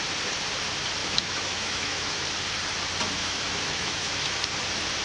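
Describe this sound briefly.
Steady rain falling on a wooden deck and clay pots, with a few sharper single drops ticking close by now and then.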